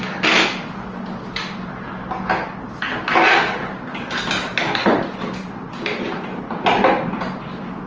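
Irregular short knocks, clicks and scrapes, about a dozen, from hands working on a UPVC bay window frame as it is fitted.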